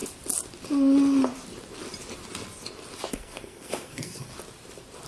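Saltine crackers being chewed with a full mouth: faint, scattered crunching and mouth noises. About a second in there is a short closed-mouth hum, "mm".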